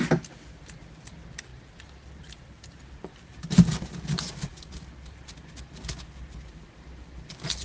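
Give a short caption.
Common tenrec chewing and crunching its food, a steady run of many quick clicks.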